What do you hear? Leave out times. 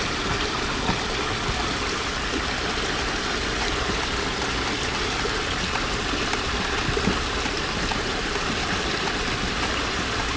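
Steady trickle of running water, with a few faint clicks.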